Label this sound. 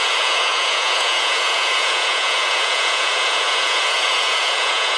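furnace burner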